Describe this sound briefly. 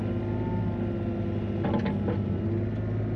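Excavator's diesel engine and hydraulics running steadily while digging and swinging soil, heard from inside the cab.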